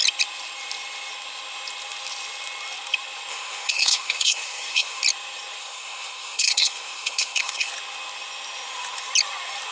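Food packaging crinkling in short bursts of crackles and clicks as it is handled, over a faint steady hum.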